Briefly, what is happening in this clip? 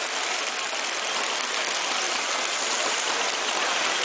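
Several small model steam engines running on compressed air, their exhaust making a steady hiss with a busy running clatter.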